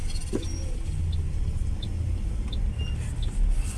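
Steady low rumble of a car's engine and road noise, heard inside the cabin of a slowly moving car. A faint, even tick sounds about every two-thirds of a second.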